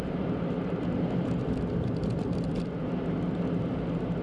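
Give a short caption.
Cabin noise of a Suzuki Alto Turbo RS (HA36S) on the move, its 660 cc turbocharged three-cylinder engine humming under steady tyre and road noise.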